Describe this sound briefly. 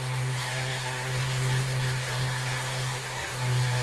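Quadcopter motors and propellers running in flight, heard through the onboard camera.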